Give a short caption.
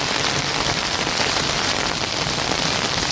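Heavy rain falling steadily on a paved street, sidewalk and grass.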